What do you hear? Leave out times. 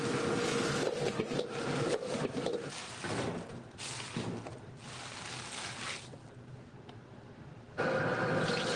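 Egg fried rice being stir-fried in a steel wok over a gas burner: a metal spatula scrapes and tosses the rice against the pan amid a steady hissing sizzle.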